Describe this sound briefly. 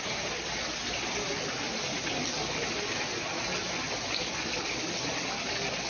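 Small fountain spouts splashing steadily into an ornamental pond, a continuous trickling and gushing of water. Faint voices murmur behind it.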